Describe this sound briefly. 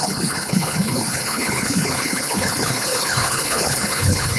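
Crushed stone pouring off the stacking conveyors of a running McCloskey screening plant onto stockpiles.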